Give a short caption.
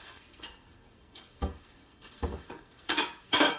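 Irregular handling noises.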